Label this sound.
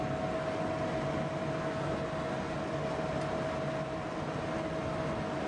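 amphibious vehicle engine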